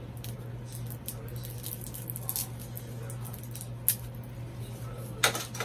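Small clicks and rustles of a plastic fashion doll and its packaging being handled, with a quicker run of clicks about five and a half seconds in, over a steady low hum.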